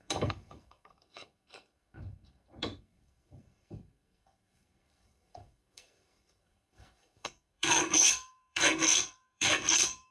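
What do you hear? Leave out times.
Scattered metallic clicks and taps as screwdrivers lever at a valve spring in a lawnmower engine block.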